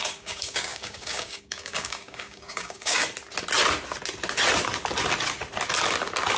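Hands opening a parcel's packaging: a rapid run of crinkles and clicks, with a few louder rustles from about three seconds in.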